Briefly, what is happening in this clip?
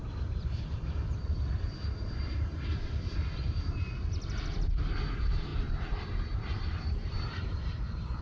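A 105 mm electric ducted fan RC F-16 jet flying at a distance.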